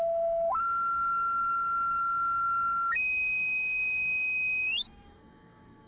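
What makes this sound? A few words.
tone generator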